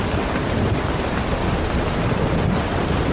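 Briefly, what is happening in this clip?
Steady rain hissing, with thunder rumbling low now and then.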